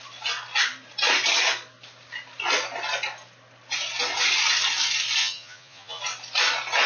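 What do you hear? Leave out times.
Trading cards being handled and sorted on a table: an irregular run of slides, scrapes and light taps.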